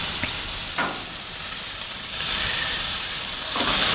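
Steaks sizzling faintly on a grill grate, with a couple of light clicks of a fork against the grate in the first second. The sizzle grows louder near the end as a steak is lifted and turned.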